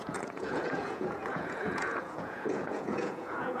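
Several voices talking and calling out across an outdoor rink, with a few sharp clicks in between.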